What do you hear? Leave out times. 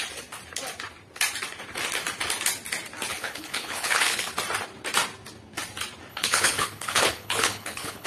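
Stiff plastic blister packaging of a toy set crackling and clicking over and over as hands pull and pry at a piece stuck in it; the piece does not come free.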